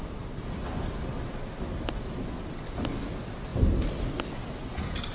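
Low background noise of a large hall, with a few faint clicks and a dull low bump just past the middle.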